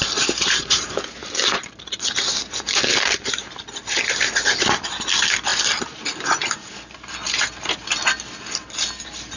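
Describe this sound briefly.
Handling noise as a Zune Lotoo ZS-2 folding camping shovel is packed away: a fabric cover rustling and rubbing as the shovel head goes into it, with scattered clicks and knocks of the metal handle sections.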